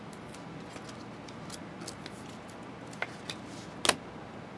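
Trading cards and foil packs being handled: scattered soft clicks and taps, the sharpest about four seconds in.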